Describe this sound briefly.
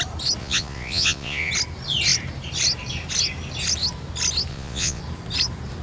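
Bulbul nestlings begging in the nest.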